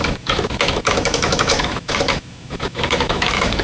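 Typing on a computer keyboard: a run of quick, faint key clicks, with a short pause about two and a half seconds in.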